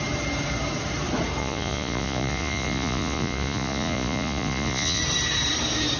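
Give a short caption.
Steady machine-like rumble and hiss of background noise.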